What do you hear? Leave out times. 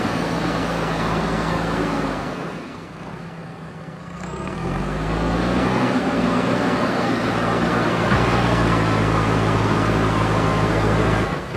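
JCB 4x4 backhoe loader's diesel engine revving up and down repeatedly as the machine works gravel.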